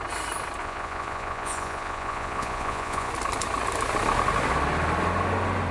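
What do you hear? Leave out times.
GAZ-66 off-road truck's engine running as it pushes through tall reeds.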